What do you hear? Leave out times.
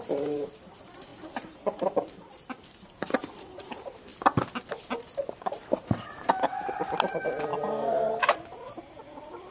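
Chickens clucking and calling.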